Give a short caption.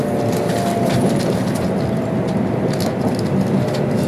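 Cabin noise inside an N700 Series Shinkansen car rolling slowly into its terminal platform: a steady rumble of wheels on rail with scattered clicks over the points.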